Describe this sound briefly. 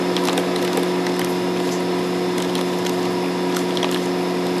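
A steady low electrical hum with several fixed tones and a few faint clicks: indoor room tone.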